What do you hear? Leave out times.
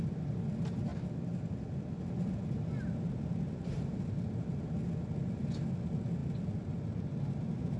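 Steady low rumble of an airliner cabin in flight: jet engine and airflow noise heard through the cabin.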